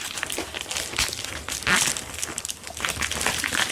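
Yellow paper mailer envelope handled and pulled open by hand: faint crinkling and rustling of paper, with a sharp crackle about a second in and another near two seconds.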